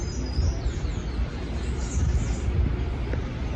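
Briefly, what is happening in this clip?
A few short, high bird chirps over a low rumble from an electric commuter train approaching in the distance.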